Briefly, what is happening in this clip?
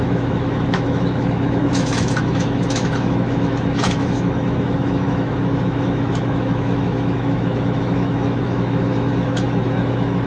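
Steady hum of a bathroom ceiling exhaust fan.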